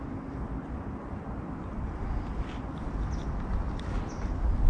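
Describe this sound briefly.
Wind rumbling unevenly on the microphone.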